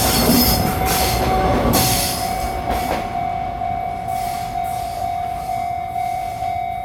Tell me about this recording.
Railway crossings, Traveling by train, Zoom H2n MS+XY +Sptial Audio